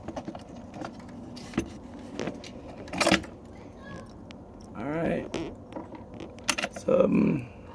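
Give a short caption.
Light metallic clicks and rattles of small fasteners being handled as the reverse cable end is unscrewed by hand from its bracket.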